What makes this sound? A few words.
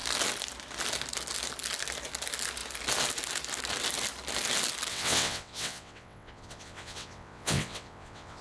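crinkling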